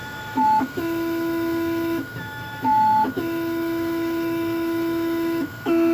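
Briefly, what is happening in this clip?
Computerized key-cutting machine.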